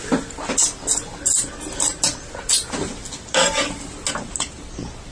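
A person eating with a metal fork from a large iron wok: irregular small clicks and smacks from chewing and from the fork touching the pan, with one brief louder noise about three and a half seconds in.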